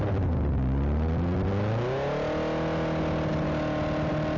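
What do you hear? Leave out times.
Honda CB650's inline-four engine revved through an aftermarket Villain R11 exhaust. It makes quick blips and three longer holds at high revs, dropping back between them.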